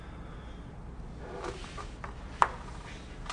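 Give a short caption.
Steady low room hum with a few light clicks and taps.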